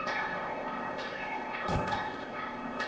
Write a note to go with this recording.
Recording of church bells of all churches in Bratislava center city ringing at the same time. This was a special occation on the day of state funeral of Slovakia's president Michal Kováč. Recorded from the top of Michael's Tower.